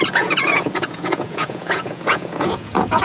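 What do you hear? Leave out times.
Utility knife scoring a peel-and-stick vinyl floor plank along a metal straightedge: a run of quick scratchy scrapes.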